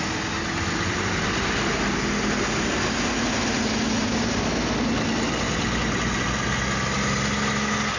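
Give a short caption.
Heavy diesel trucks in a convoy driving past one after another, among them a Freightliner cab-over, a MAN and a Mercedes-Benz Actros: engine drone and tyre noise that swell and ease as each truck passes.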